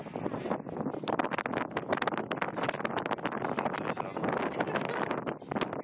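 Wind buffeting the camera's microphone, a loud, continuous crackling rush.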